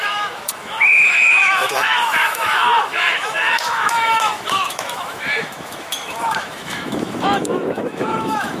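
Shouting and calling from players and spectators across an Australian rules football ground, with a short whistle blast about a second in and a few sharp knocks.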